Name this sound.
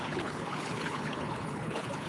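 water waves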